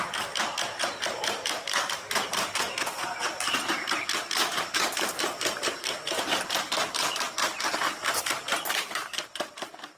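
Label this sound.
robot dog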